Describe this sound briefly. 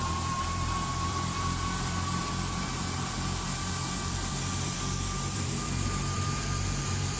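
Tractor-driven wheat thresher running at work: the tractor engine pulses in a steady low chug, with a steady whine from the spinning thresher over it.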